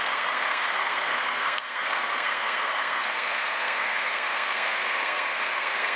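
Fire engine running steadily under an even, loud hiss; the noise dips for a moment about one and a half seconds in.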